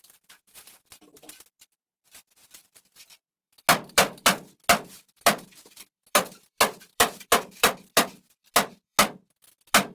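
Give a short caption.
A hand staple gun fastening a plastic Durovent attic vent baffle to the roof deck.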